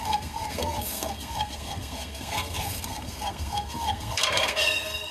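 Trotline being hauled in over the side of a small boat: water splashing and the line rubbing and knocking against the hull, over a steady low rumble. A brief high-pitched whine comes near the end.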